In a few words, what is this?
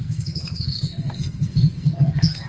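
microphone rumble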